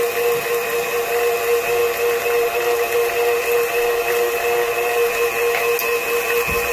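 KitchenAid Professional 5 stand mixer running a Kenome meat grinder attachment while it grinds raw pork. The motor gives a steady whine with several even overtones.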